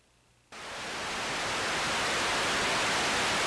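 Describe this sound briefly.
A click as the power button of a Samsung CRT television is pressed.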